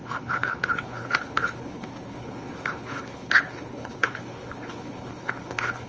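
Stir stick scraping and tapping against the inside of a small plastic cup as paint is worked out and drizzled: faint, irregular scratchy clicks, one a little louder about three seconds in.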